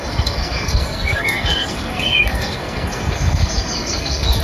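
Small songbirds chirping and trilling in short high phrases, over an uneven low rumble of wind buffeting the microphone.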